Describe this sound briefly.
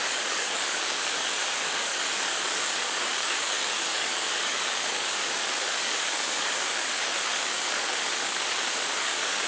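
Hailstorm with heavy rain: hailstones and rain pelting the ground, leaves and road in a loud, steady hiss that does not let up.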